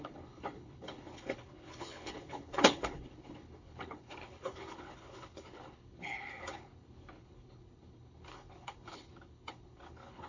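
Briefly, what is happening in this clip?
Hard plastic knocks, taps and rubbing as a large toy spaceship model is handled and lined up on its plastic display stand.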